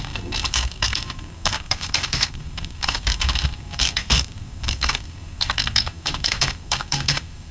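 Computer keyboard being typed on, keys clicking in quick irregular runs, over a steady low hum.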